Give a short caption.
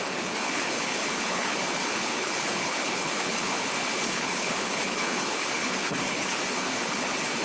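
Warehouse conveyor machinery running with a steady rushing noise and a faint high whine, broken by a few knocks.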